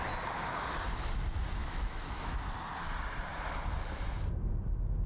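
Wind buffeting the microphone: a loud, steady noise with a heavy low rumble. About four and a half seconds in, the high hiss drops away suddenly, leaving the low wind rumble.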